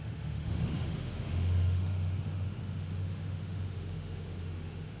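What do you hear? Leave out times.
Road and engine noise heard from inside a moving vehicle: a steady low rumble with a drone that swells several times as it drives.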